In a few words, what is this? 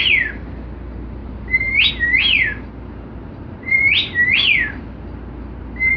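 cockatiel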